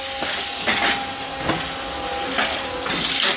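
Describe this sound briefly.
Armac in-line thermoforming machine running.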